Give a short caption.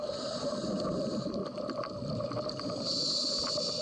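Scuba regulator breathing heard underwater.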